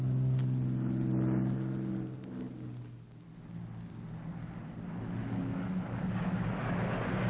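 Radial piston engine of a Blackburn Skua droning in flight. It is loud at first, dips about three seconds in, then swells with a rising rush to its loudest near the end as the aircraft comes overhead.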